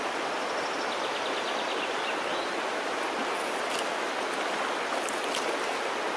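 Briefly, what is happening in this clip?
Steady rush of a shallow stream running over stones, with a few faint clicks.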